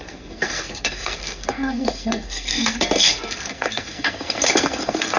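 Fresh flat bean pods tipped from a woven cane scale pan into a metal bowl: a run of rustling and clattering of pods against the metal, starting about half a second in.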